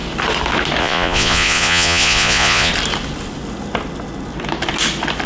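Liquid marinade poured from a stainless steel bowl into a plastic freezer bag of raw beef, then the plastic bag crinkling, with a couple of small clicks, as its zip top is pressed shut.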